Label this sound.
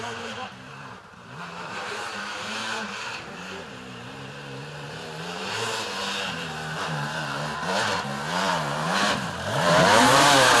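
motorcycle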